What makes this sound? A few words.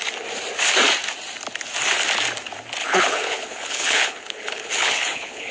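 footsteps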